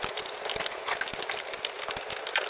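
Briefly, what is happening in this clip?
Close-up eating sounds: fingers pressing and squishing biryani rice into mutton curry gravy, with chewing and wet lip smacks. A stream of small sticky clicks runs throughout, with a couple of sharper ones standing out.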